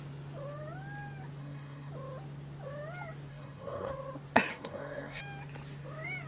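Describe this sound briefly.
A female cat yowling over and over, about nine drawn-out calls that rise and fall in pitch: the night-long calling of a cat in heat.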